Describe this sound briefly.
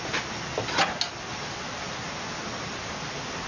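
Large aluminium stockpot of vegetable broth boiling hard, a steady rushing noise.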